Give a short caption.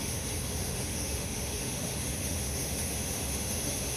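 New Idea Uni-System 801 power unit with an 818 combine running steadily while harvesting barley: a continuous drone of engine and threshing machinery.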